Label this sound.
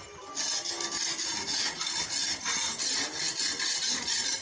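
scraping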